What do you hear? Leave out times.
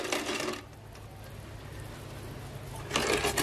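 Metal ladle stirring blood cockles being blanched in a pot of hot water: the shells clatter and clink against each other and the aluminium pot.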